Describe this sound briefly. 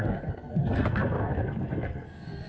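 Scuba diver breathing through a regulator underwater.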